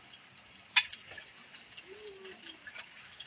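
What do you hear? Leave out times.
Small fish frying in oil in a wok, a steady sizzle with a few sharp pops.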